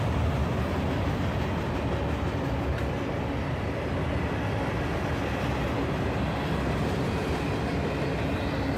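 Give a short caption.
Freight train rolling past on the rails, a steady rumble and rattle of wheels.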